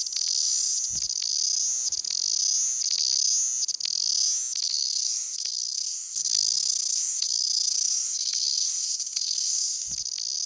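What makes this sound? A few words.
cicada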